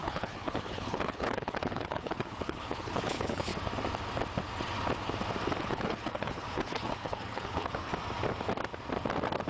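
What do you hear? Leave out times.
Heavy wind buffeting and distortion on the microphone over the steady road noise of a car driving at speed.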